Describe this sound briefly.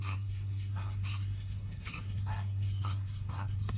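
Geese honking over water.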